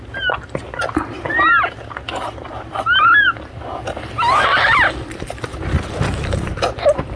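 Newborn kittens mewing: a few short, high squeaks that rise and fall, with a louder, rougher cry about four and a half seconds in.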